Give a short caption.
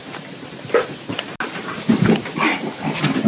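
Maltese and bulldog play-fighting.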